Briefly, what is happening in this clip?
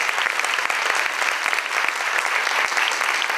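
Audience applauding.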